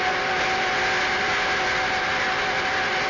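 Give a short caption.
Southern Pacific AC-11 cab-forward steam locomotive working at maximum effort upgrade, its exhaust a loud, rapid, continuous rush.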